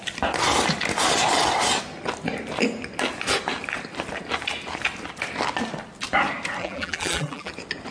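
Close-up eating noises: wooden chopsticks clicking and scraping against a steel bowl while a mouthful of mixed rice is shovelled in, with noisy sucking-in and chewing, loudest about half a second in and again near the end.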